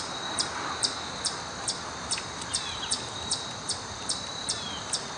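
Outdoor insect chorus, crickets or similar: a steady high trill with a short chirp repeating evenly a little more than twice a second.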